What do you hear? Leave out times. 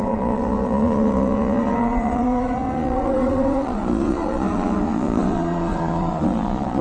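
Kawasaki Z900's inline-four with an SC Project full-system exhaust accelerating hard through the gears.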